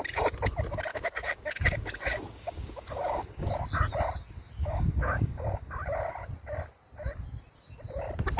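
Chukar partridges calling: a run of quick clucking notes, dense at first and then breaking into spaced groups, with a short lull near the end.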